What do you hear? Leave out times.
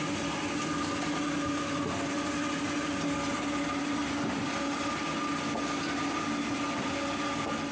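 Jumbo-roll toilet paper machinery running steadily: a constant mechanical drone with a fixed pitch, over an even clattering noise.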